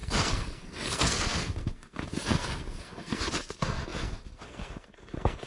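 Footsteps crunching through deep snow, about one step a second.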